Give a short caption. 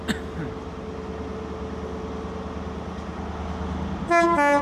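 CrossCountry diesel passenger train pulling out: its diesel engines run up and grow louder as it gets under way.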